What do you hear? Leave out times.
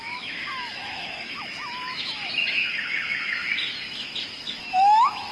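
Birds calling in woodland.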